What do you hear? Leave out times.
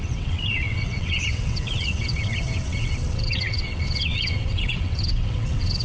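Birds singing with many short chirps and whistles.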